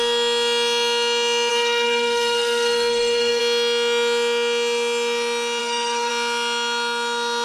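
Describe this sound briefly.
Sentry 10V electromechanical outdoor warning siren sounding a steady alert tone, its level swelling and fading gently.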